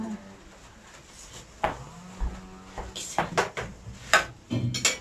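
Light clinks and knocks of dishes and cutlery on a metal serving tray, a handful of scattered strikes through the middle and latter part.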